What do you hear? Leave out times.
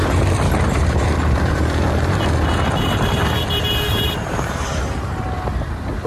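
Motorcycle engine running as it rides along a city street, with a low rumble of wind on the microphone and surrounding traffic.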